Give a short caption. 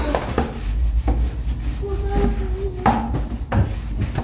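Scattered light knocks and taps as a small wooden shelf unit is handled.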